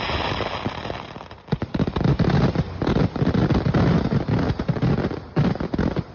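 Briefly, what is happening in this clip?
Kerala vedikkettu fireworks: a dense, continuous barrage of firecracker and aerial-shell explosions, the bangs following each other so fast they run together.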